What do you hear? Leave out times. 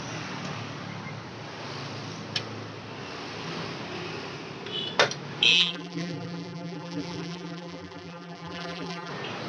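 Hand tools clinking on motorcycle bolts: a spanner and socket being fitted and turned, with several sharp metallic clicks.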